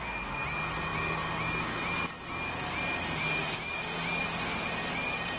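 UK level crossing warning alarm sounding, a high rising yelp repeated about twice a second. It signals that the crossing is closing and the barriers are about to lower for an approaching train.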